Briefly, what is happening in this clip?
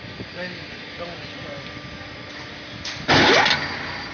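Steady machine hum with a few steady tones.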